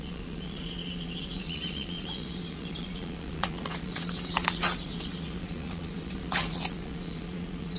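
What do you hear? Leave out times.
Thin plastic film on a tray of soft tofu crackling and crinkling as it is peeled back.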